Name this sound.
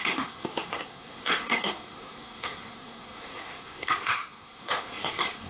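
paper bag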